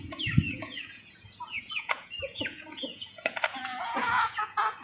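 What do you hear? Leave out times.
Chickens clucking in two long runs of quick, short repeated calls, with scattered soft knocks and rustles in between.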